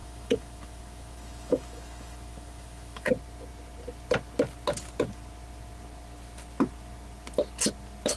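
Glittery slime squeezed out of a plastic container into a steel bowl, making short wet pops and squelches that sound "so weird". The pops come about a second apart at first and more often in the second half.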